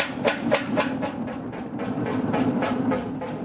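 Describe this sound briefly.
Hundested 45 HP single-cylinder two-stroke hot bulb (semidiesel) engine just started and picking up speed: sharp, knocking firing beats come faster and faster.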